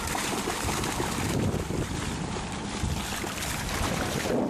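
A dog splashing as it runs through shallow sea water, under steady wind noise on the microphone. The hiss drops away near the end.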